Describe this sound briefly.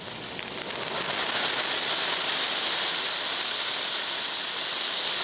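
A jet-flame lighter hisses at the fuse.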